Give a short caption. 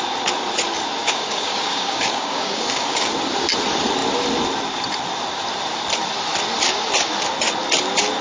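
Dry sticky jack (cleavers) tinder being pulled apart and fluffed by hand.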